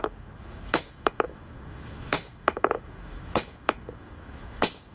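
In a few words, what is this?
hammer on stone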